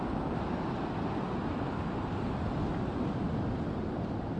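Rough ocean surf breaking and washing up the beach: a steady, even rush, with some wind on the microphone.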